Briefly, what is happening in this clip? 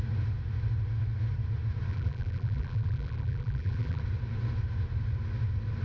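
Small fishing boat's engine running steadily at speed, a loud low hum.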